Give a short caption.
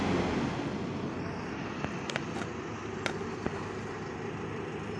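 Single-deck bus's engine cooling fan running hard with a steady whirring drone, the 'hoover' sound, over the engine's hum.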